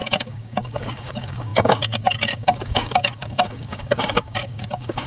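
Irregular light metallic clicks and taps from hand tools working a puller on a crank pulley, with one sharper knock toward the end.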